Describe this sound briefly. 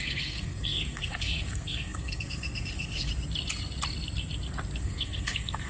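Water sloshing and dripping in a plastic basin as a squid is rinsed and cleaned by hand.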